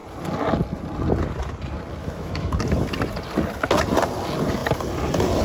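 Skateboard wheels rolling on concrete in a steady rumble, with several sharp clacks of the board, the loudest about three and a half seconds in and another near the end as the skater pops the tail.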